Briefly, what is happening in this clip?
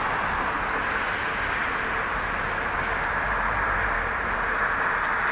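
Jet airliner on final approach: a steady jet-engine rush that builds slightly as the aircraft comes closer.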